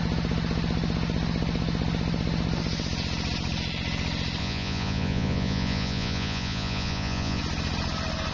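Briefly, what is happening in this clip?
A home-built circular saw bench ripping waru (sea hibiscus) wood into battens. The saw runs with a steady low hum, and a high hissing sound comes in each time the blade is in the cut.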